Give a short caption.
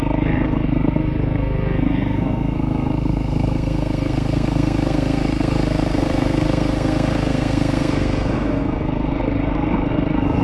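Yamaha YZ450F dirt bike's single-cylinder four-stroke engine running at a fairly steady pitch while being ridden through sand, with wind noise on the microphone.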